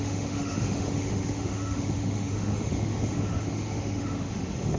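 Barge crane's engine running steadily, with a short high warning beep repeating about once a second.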